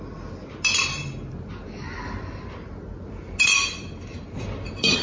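Metal spoon clinking against the bowls while curd is scooped from a steel bowl into a glass bowl: one clink about half a second in, another near the middle and two quick ones near the end.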